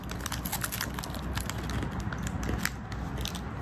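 A person chewing a crunchy peanut candy bar topped with sesame seeds close to the microphone: many small, irregular crunches and crackles.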